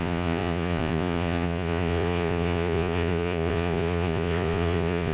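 Steady hum of running room equipment such as a fan or refrigeration unit. A faint steady tone joins the hum about one and a half seconds in, and there is a faint click near the end.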